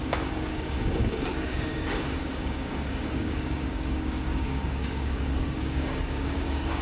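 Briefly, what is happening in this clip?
Komatsu PC130 hydraulic excavator's diesel engine running steadily under working load, with a few sharp knocks now and then.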